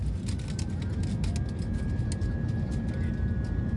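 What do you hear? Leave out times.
Airbus A320's jet engines spooling up to takeoff thrust, heard from inside the passenger cabin.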